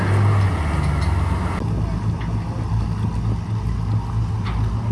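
A heavy engine running close by with a deep, steady hum. It swells up at the start and then holds steady and loud.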